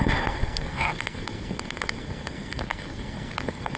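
Scattered light ticks and taps at uneven intervals, about a dozen, over a faint steady low rumble of wind and water.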